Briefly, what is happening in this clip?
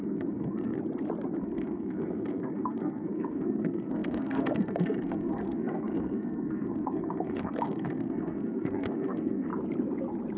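Underwater ambience: a steady muffled rush with irregular clicks and pops scattered through it.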